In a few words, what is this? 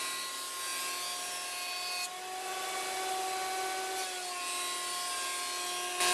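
jointer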